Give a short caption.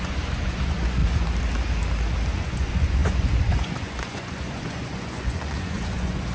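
Steady rain falling, an even hiss with scattered drop ticks.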